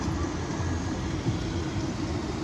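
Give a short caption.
Alstom Citadis low-floor city trams running on street track with a steady low rumble.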